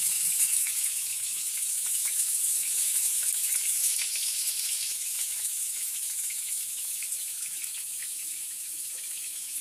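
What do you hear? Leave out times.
Raw potato chunks frying in hot oil in an iron kadai: a steady sizzle that starts abruptly as the first pieces go in and swells again a few times as more are added.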